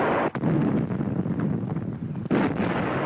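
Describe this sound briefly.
Artillery fire from a field gun.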